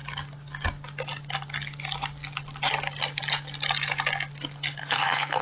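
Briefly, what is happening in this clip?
A trading-card packet being torn open and its plastic wrapper crinkled and handled.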